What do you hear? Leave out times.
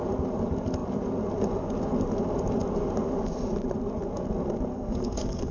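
Wind rushing over a handlebar-mounted camera's microphone with a road bike's tyres rolling on a paved path: a steady low rumble.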